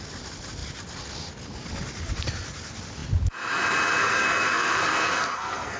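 Paper tissue rubbing wax into a scorched wooden guitar body, a soft, low scuffing. About three and a half seconds in, the sound cuts to a louder, steady hiss of a heat gun blowing for about two seconds, warming the tissue so the wax spreads and buffs more easily.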